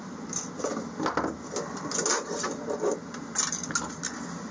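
Irregular clicks and scrapes of the diesel heater's metal fuel pickup tap being worked by hand through a tight hole in the fuel tank, over a steady low hum.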